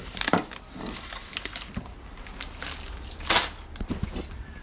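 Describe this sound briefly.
Scattered knocks, clinks and scrapes of kitchen handling on a wooden chopping board: a glass oil bottle and a metal spatula being picked up, set down and worked around tuna burger patties.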